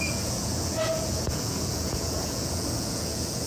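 A steady, high-pitched insect hiss. A sharp click a little before the middle stands out, and a fainter click follows about half a second later.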